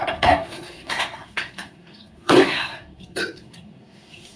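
Mouth and throat noises of a person eating hot boiled noodles in a hurry: about six short breathy bursts, the loudest about two seconds in.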